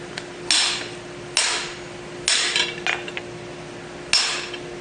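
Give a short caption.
Hammer blows on a guillotine fuller tool sitting on the anvil, pinching notches into a red-hot steel bar to rough out the lobes of an oak leaf.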